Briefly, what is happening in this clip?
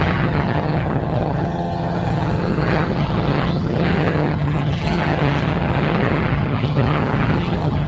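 Gasoline pit bike engines revving up and down again and again as they race close by, over heavy wind rush on a helmet-mounted camera.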